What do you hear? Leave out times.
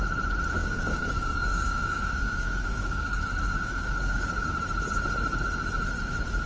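Steady high-pitched trilling from calling animals, unbroken throughout.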